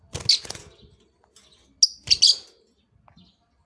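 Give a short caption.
A soft blue (pastel blue) mutation lovebird giving shrill chirps in three short bursts.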